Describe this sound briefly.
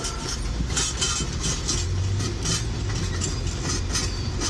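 Passenger cars of the Napa Valley Wine Train rolling past, heard from inside a car: wheels clacking over the rail joints in an uneven run of sharp clicks over a steady low rumble.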